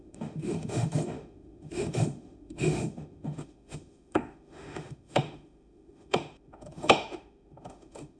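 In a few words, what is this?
tap water, knife chopping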